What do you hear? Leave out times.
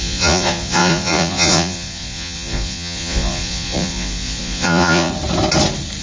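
Sliced onions and garlic sizzling in olive oil in a stainless steel wok, stirred with a metal spoon that scrapes and clinks against the pan again and again.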